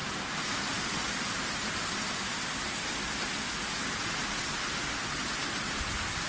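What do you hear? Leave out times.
Heavy rain pouring steadily: a dense, even hiss of a downpour with no let-up.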